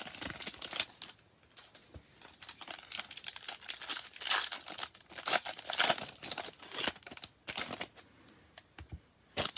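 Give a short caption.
Foil wrappers of baseball card packs being torn open and crinkled, in four bursts of crackling with short quiet gaps between.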